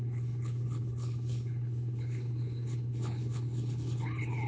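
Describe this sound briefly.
Graphite pencil sketching on paper: a run of quick, short strokes, over a steady low hum.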